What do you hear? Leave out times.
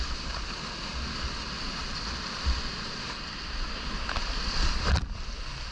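Whitewater rapids of the Snake River at about 7,800 cfs rushing and splashing around a kayak, with waves breaking over the boat and a low rumble of wind and water buffeting the microphone. A couple of sharp knocks cut through the rush.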